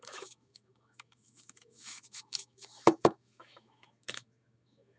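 Trading cards being handled by hand: light rustling and sliding of card stock, with two sharp clicks just after three seconds in and another a second later.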